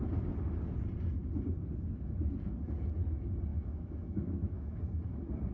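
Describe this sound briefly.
Electric suburban train, an HCMT, heard from inside the carriage as it runs between stations: a steady, mostly low-pitched running noise from the wheels and motors.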